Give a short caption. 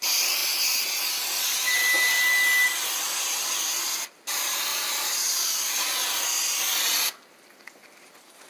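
Aerosol cooking spray hissing onto a metal baking sheet in three sprays: a short burst.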